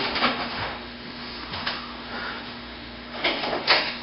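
Light metal rattling and scraping as the unit's drum base is hinged up and set in its folded position, with a louder clatter near the end. A faint steady hum lies underneath.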